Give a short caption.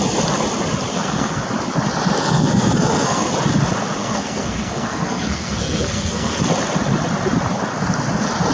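Wind gusting on the microphone over lapping water: a steady rush with uneven low swells.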